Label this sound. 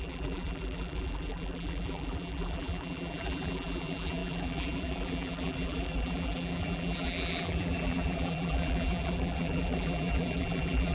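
freight train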